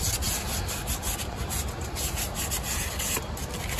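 Sandpaper rubbed by hand, back and forth, on rusty steel where the new lower ball joint seats, smoothing the metal so the ball joint goes in easier.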